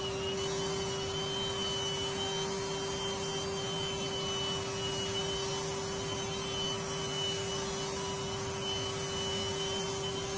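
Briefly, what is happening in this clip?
Power sander running against fresh plaster.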